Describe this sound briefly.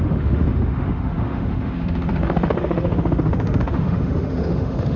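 Police helicopter (N462PD) circling overhead.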